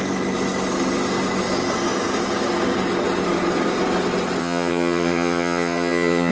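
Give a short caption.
Pillar drill press running steadily while bamboo pieces are held up to its bit.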